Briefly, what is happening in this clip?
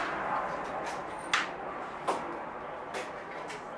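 A Smith & Wesson Model 25 revolver with a 6.5-inch barrel fires a .45 Colt handload: one loud shot with a short echoing tail.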